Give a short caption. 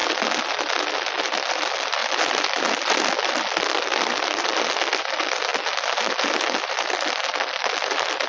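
Heavy monsoon rain falling steadily, a dense even patter of countless drops.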